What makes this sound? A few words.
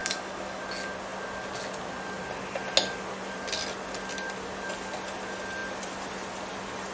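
room tone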